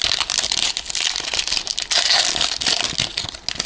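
Foil wrapper of a basketball trading-card pack crinkling and crackling in the hands as the pack is torn open. It makes a dense run of crackles that eases off near the end.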